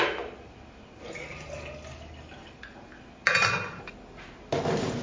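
Water poured into a bottle, its pitch rising slowly as it fills. A sharp click comes at the start, and two louder bursts of handling noise come about three and a half and five seconds in.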